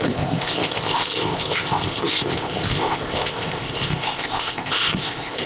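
Hands rubbing and turning salted fish pieces in a plastic basin: irregular wet squelches and light knocks of the fish against the basin.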